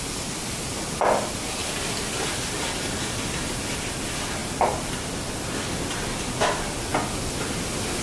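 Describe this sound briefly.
A block of beeswax rubbed back and forth along the metal fence and top of a table saw, a steady scraping rub that waxes the surfaces so the tenon jig will glide.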